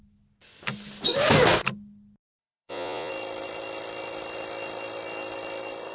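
A faint click, then a single loud short hit about one and a half seconds in. After a moment of silence comes a steady drone with fixed high ringing tones over a low hum.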